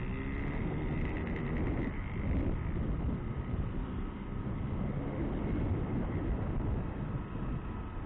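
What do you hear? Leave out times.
Motorcycle engine running while riding along a paved street, with wind rushing over the microphone.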